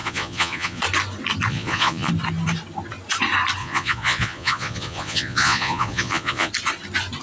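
Close-up chewing of a hand-fed mouthful of stir-fried water spinach and rice: an irregular stream of short, wet mouth clicks.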